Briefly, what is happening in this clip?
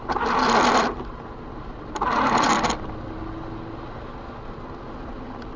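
Car driving on a wet road, heard inside the cabin: a steady low rumble of engine and tyres.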